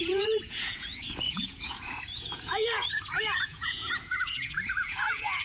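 Birds chirping and calling over and over, several at once, in short rising and falling notes, with bursts of fast trilling.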